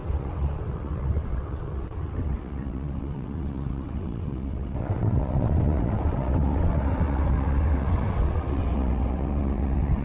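Road traffic noise from a street, with wind rumbling on the microphone; it gets louder about halfway through.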